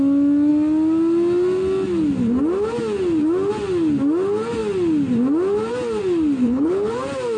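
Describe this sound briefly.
Kawasaki ZX-25R's 250 cc inline-four running through a custom slip-on header and Akrapovic carbon silencer.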